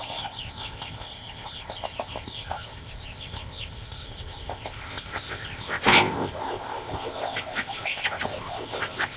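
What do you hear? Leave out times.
A flock of chickens clucking and calling, many calls overlapping.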